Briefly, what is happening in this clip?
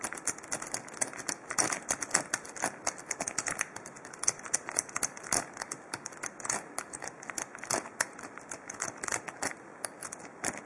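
Triple-peak rake scraping rapidly in and out of the keyway of a 7-pin ASSA steel padlock, a fast run of metallic clicks and scrapes as the rake strikes the pins.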